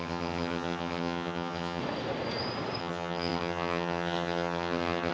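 Steady street traffic noise, mostly motorbikes, around a busy city intersection, slowly growing louder. A faint high squeal comes in briefly around the middle.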